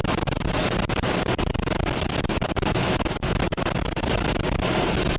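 Tornado-force wind rushing over an armoured storm-chasing vehicle, with a constant rattle of many sharp ticks and knocks from rain and flying debris striking its body and windshield.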